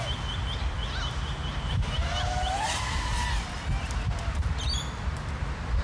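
Birds calling: a quick run of high chirps in the first two seconds, then gliding whistled notes, and a short high call near the end. Underneath is a steady low wind rumble on the microphone with a few soft bumps.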